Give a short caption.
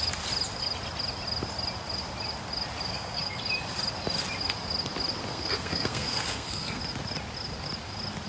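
A cricket chirping in a steady, high, rapidly pulsing tone, with scattered soft clicks and rustles close by.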